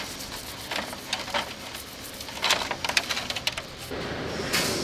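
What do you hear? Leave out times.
Brush scrubbing a greasy steel axle spindle in a bucket of solvent, with irregular clicks and scrapes of metal and liquid splashing.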